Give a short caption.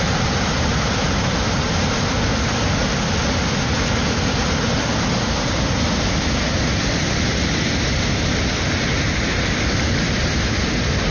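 Muddy floodwater rushing down a washed-out gully in a loud, steady, rumbling torrent.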